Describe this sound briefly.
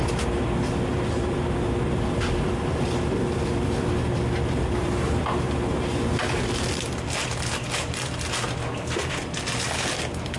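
Steady low hum of shipboard ventilation and machinery with a faint steady tone.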